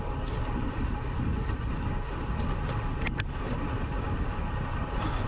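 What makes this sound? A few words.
bicycle tyres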